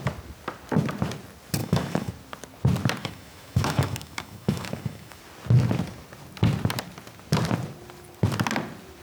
Sound effects > Human sounds and actions
Footsteps on a wooden floor in the "Paranthoën" big room of the Logelloù artistic center, Penvénan, Bretagne. "Normal" pace, heavy leather shoes. Mono recording, MKH50 / Zoom F8.